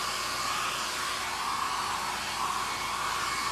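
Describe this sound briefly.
Handheld hair dryer running steadily: a continuous rush of air with a mid-pitched whine, blowing across wet acrylic pouring paint to push it into a wave shape.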